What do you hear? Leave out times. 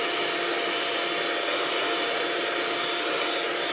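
Electric hand mixer with a whisk attachment switching on and running steadily, whipping foamy egg whites with sugar in a stainless steel bowl.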